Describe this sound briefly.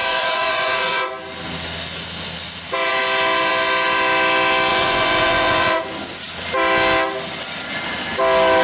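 GE 80-ton diesel switcher locomotive running as it draws near, growing louder.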